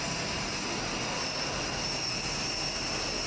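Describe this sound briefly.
Steady background din of a large shopping-mall hall: an even roar with a few faint high-pitched whines running through it.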